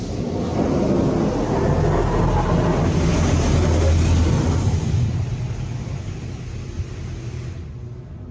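A WashWorld Razor touchless car wash sprays water onto the car, heard from inside the cabin. The rushing spray builds to its loudest about four seconds in, fades as the spray moves along the car, and its hiss cuts off sharply near the end, over a steady low machine hum.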